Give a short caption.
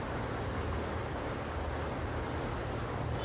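Riverbank ambience: a continuous high, rapidly pulsing insect trill over a steady low rumble and hiss, with a few faint clicks.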